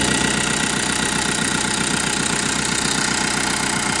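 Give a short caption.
VW Transporter T6 2.0 TDI four-cylinder turbodiesel idling steadily, heard from the open engine bay.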